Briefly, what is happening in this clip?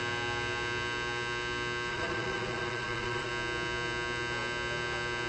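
Steady electrical mains hum made of many steady tones.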